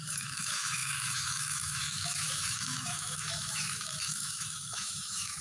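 Onions, garlic and spices frying in oil in a miniature clay pot, a steady sizzle while being stirred with a wooden spoon; it stops suddenly near the end.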